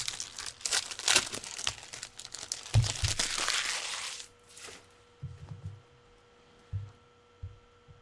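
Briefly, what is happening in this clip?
Foil and plastic wrappers of trading-card packs being torn open and crumpled.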